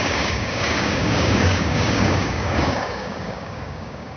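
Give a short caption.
A GWR Hitachi Intercity Express Train passing through at speed.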